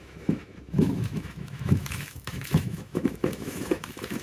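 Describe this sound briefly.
Peeled bananas squeezed and mashed by hand in a glass bowl: wet squelching with quick sticky crackles and clicks.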